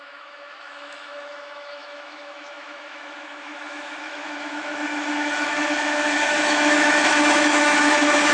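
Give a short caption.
Freight train hauled by an EU07 electric locomotive and a 6Dh-1 diesel locomotive approaching and passing.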